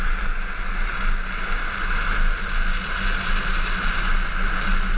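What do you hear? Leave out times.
Wind rushing over an action camera's microphone on a fast downhill drift-trike run, mixed with the steady rolling hum of the trike's hard plastic rear wheels on asphalt.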